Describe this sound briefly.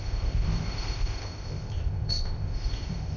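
Rope-traction lift car travelling in its shaft: a steady low rumble and hum of the ride.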